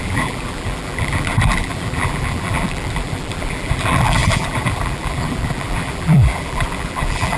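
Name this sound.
kayak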